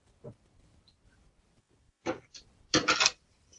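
Wooden coloured pencils clicking against each other and a hard surface as one is set down and others are picked up: a few light clicks, then a short, louder rattle about three seconds in.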